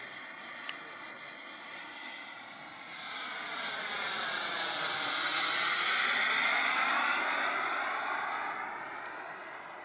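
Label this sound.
model jet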